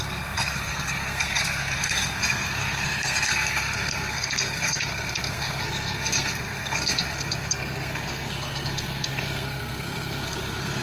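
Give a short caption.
John Deere 5050 tractor's three-cylinder diesel engine running steadily as it pulls a rotavator through the soil, with scattered clicks and knocks from the working machinery.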